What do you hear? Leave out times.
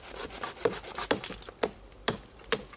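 Wood being worked by hand.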